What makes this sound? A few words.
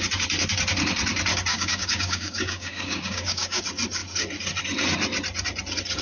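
scrubbing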